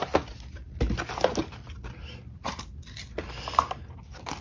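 Cardboard lid of a vintage Monogram plastic model kit box being worked off by hand. Irregular scrapes, rubs and taps of the cardboard are heard, with a sharp one right at the start.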